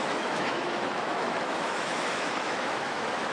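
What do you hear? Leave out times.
Busy road traffic: a steady wash of tyre and engine noise from cars, vans and lorries passing.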